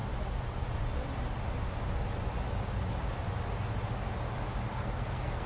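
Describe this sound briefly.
Crickets chirping: a steady high trill made of rapid, even pulses, over a low background rumble.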